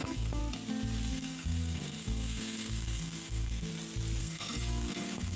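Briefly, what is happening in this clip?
Garlic, ginger and onion sizzling in hot oil in an aluminium wok while a metal spatula stirs them, scraping and clicking against the pan. This is the sauté stage, cooking the aromatics until fragrant.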